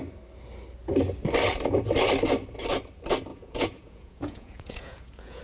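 A hand ratchet with a 7/16-inch socket and extension clicking in about half a dozen short bursts, mostly between a half and three and a half seconds in, as it loosens the agitator bolt of a top-load washer.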